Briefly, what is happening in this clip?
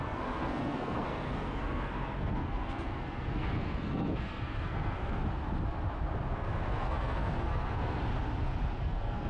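Wind buffeting the microphone of a bike-mounted action camera over a steady rumble of passing car traffic on a busy road.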